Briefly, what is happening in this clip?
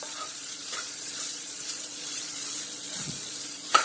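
Wooden spatula stirring and mashing boiled potato pieces with spices in a hot non-stick kadai, over a soft sizzle of oil and a faint steady hum.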